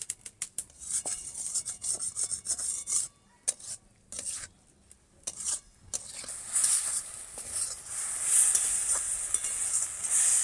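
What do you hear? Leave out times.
A spatula scrapes and clicks against a metal kadai as prawns are stirred with salt and turmeric.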